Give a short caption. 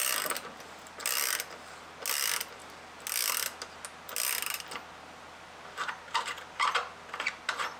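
Hand ratchet wrench with a 3/4-inch socket backing out a bolt on a boat's jack plate.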